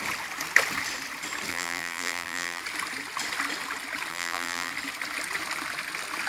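Water running steadily, with one sharp click about half a second in.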